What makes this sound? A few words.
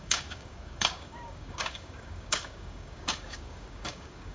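hoe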